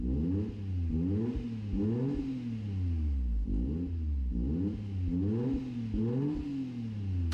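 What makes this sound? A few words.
car exhaust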